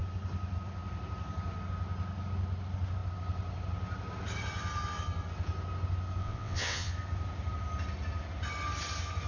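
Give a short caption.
Union Pacific freight train rolling past at close range.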